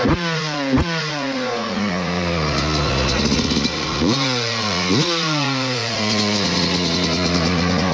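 Yamaha 125cc two-stroke motorcycle engine being revved hard on the spot through its expansion chamber and silencer. It starts with sharp throttle blips a second or so apart, then the revs sink slowly, hold fairly steady for a few seconds, and more quick blips come near the end.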